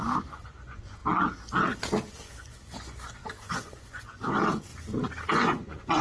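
Two puppies play-fighting, growling and panting in short bursts, the loudest near the end.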